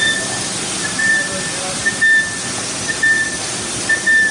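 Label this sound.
carpet washing machine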